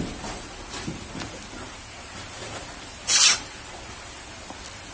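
A wooden rolling pin and a wooden board as luchi dough is rolled out. There are a few light knocks, then one short rubbing scrape a little past three seconds in, which is the loudest sound.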